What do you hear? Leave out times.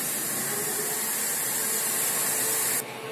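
Factory machinery running.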